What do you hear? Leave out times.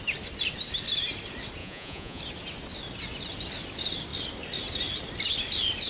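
Dawn chorus of several songbirds: dense, rapid high-pitched chirping and twittering that comes in waves with short lulls, over a faint steady hiss.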